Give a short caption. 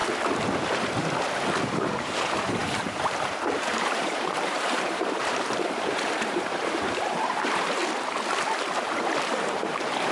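Several horses wading through a shallow river, their legs churning the water in a steady rush of splashing.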